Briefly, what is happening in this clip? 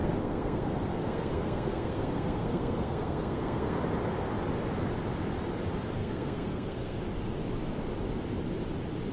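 Ocean waves breaking, a steady wash of surf noise, with wind buffeting the microphone.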